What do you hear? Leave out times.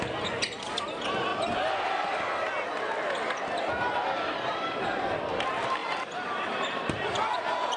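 Live basketball game sound in a crowded gym: the ball dribbling and bouncing on the hardwood court, sneakers squeaking, and crowd voices and shouting throughout.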